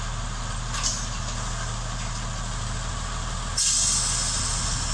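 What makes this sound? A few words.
diesel locomotive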